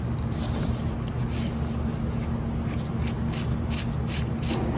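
Allen key clicking and scraping on the cap screw of a tractor auxiliary hydraulic pump as it is worked loose, with a run of light metallic ticks, about three a second, in the second half. A steady low hum underlies it.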